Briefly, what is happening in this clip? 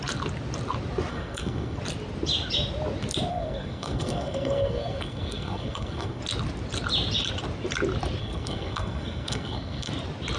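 Close chewing of a mouthful of rice and egg curry, with many small wet mouth clicks.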